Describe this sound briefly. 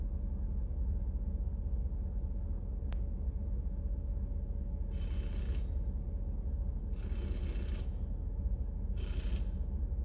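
A vehicle engine idles with a steady low rumble throughout.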